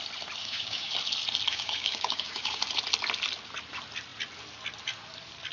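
Ducks dabbling and splashing at freshly set-down grain and water, a run of wet pecking and slurping sounds that is busiest in the first half.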